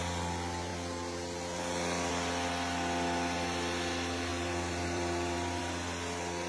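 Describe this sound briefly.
Backpack power sprayer's small petrol engine running steadily at a constant speed, a loud even hum with a buzzy edge.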